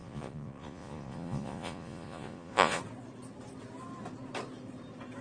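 Small clicks and crackles of a thin piece of plastic sheet being folded and pressed around a screw by hand. One much louder sharp click comes about three seconds in.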